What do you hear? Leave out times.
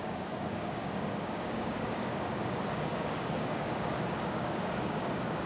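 Cabin noise on board a moving Mercedes-Benz O405 single-deck bus: the rear-mounted diesel engine's steady drone mixed with road noise, with a few faint rattles.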